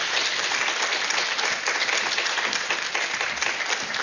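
Audience applauding, a room full of people clapping steadily.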